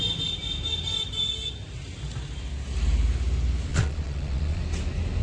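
Road traffic: a high-pitched toot lasts about a second and a half near the start, and a motor vehicle's low rumble swells about three seconds in, with a couple of short clicks after it.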